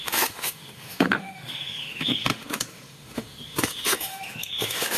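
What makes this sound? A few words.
styrofoam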